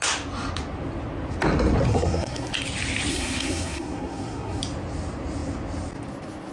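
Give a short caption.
Soft lump of clay handled by hand.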